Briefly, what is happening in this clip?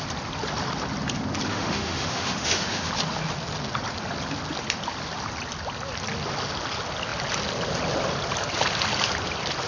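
Small river waves lapping and washing against a rocky, pebbly shore, a steady watery wash with a few light clicks scattered through.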